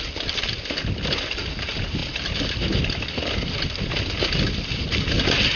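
Mountain bike riding fast over leaf-covered singletrack: a steady low rumble of wind on the microphone and tyres over leaves, with irregular small knocks and rattles from the bike over bumps.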